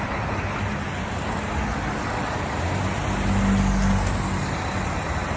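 Road traffic: cars passing on a wet road, with tyre hiss and a low engine hum. One car passes close and gets a little louder about three and a half seconds in.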